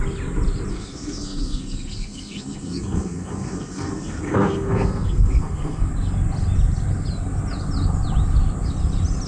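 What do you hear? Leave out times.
Small birds chirping in open grassland over a steady low rumble.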